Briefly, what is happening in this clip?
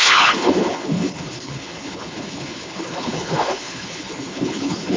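Grooming dryer blowing air through its hose nozzle.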